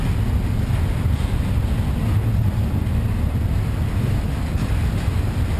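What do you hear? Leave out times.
Double-stack container train rolling past, its well cars giving a steady low rumble.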